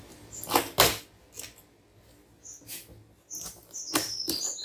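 A few sharp knocks and taps, the loudest about a second in, from cardboard packaging and parts being handled while a box is unpacked.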